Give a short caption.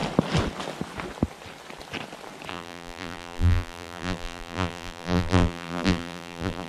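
Footsteps crunching on a gravel road at a walking pace, over a steady hiss of rain.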